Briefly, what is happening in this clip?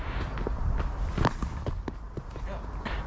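Cricket net practice heard from the batter's end: a run of sharp, irregular knocks from the leather ball pitching on the artificial turf, meeting the bat and hitting the netting, with footsteps between deliveries.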